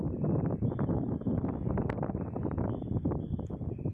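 Wind buffeting the microphone: a loud, rough, uneven rumble in the low range.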